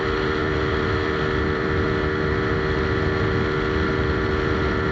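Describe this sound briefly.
Modified motorcycle engine held at full throttle, running at steady high revs with road and wind noise.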